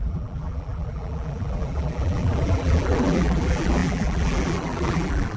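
An ÖBB Railjet express passenger train passing at speed on the near track. The rush of its wheels and air builds from about one and a half seconds in, is loudest in the middle, and cuts off abruptly near the end. Wind buffets the microphone throughout.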